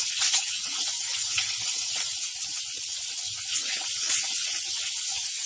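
Onions, green chillies and capsicum sizzling in hot oil in a wok on full flame while being stirred with a silicone spatula: a steady hiss with light scraping clicks. One sharp tap a little over three and a half seconds in.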